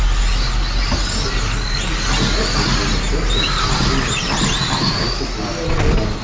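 High-pitched whine of several Kyosho Mini-Z 1:28-scale electric RC cars racing, the pitch rising and falling as they accelerate and brake through the corners. A sharp knock comes about five and a half seconds in.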